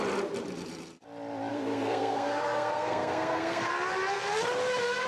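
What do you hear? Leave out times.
Historic Formula 1 engines.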